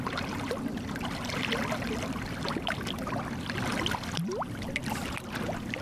Wikwemikong, Ojibwe Reserve, Rocks Hitting Water, Morning